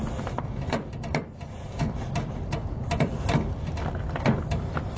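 Irregular small clicks and scrapes of a screwdriver turning a terminal screw on a heat pump defrost board, tightening down a wire.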